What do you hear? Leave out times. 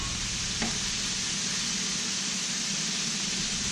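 Chorizo, refried beans and cubed bacon sizzling steadily on a hot steel flat-top griddle.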